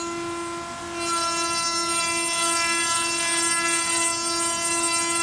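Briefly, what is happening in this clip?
A table-mounted router running with a steady high-pitched whine as an oak door-frame board is fed past the cutter to cut the groove for a weather strip.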